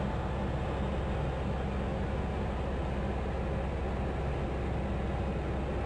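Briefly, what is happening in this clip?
Steady drone of a Diamond DA40's single piston engine and propeller in cruise, heard from inside the cabin.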